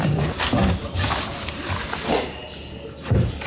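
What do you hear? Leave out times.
Crinkling and rustling of aluminium foil and a clear plastic drawer liner being handled, with scattered knocks and bumps from a bamboo organizer box and a drawer.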